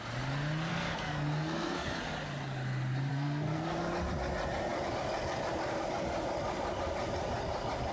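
Mercedes-Benz G-Class off-roader's engine revving hard under load while climbing a steep, rutted snowy slope, its pitch rising and falling with the throttle over a steady rushing noise. The revs jump up sharply right at the start.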